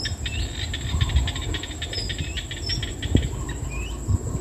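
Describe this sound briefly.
Small paddy frogs calling.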